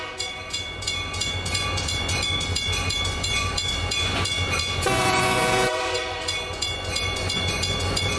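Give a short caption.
A train's air horn sounding a series of blasts over the steady rumble of the train.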